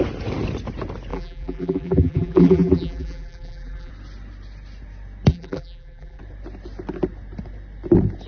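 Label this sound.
plastic balls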